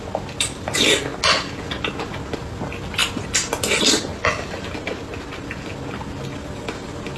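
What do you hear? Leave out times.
Close-miked chewing and biting of whole hard-boiled eggs, with irregular short clicks and clinks of a metal spoon against the wooden tray and bowl.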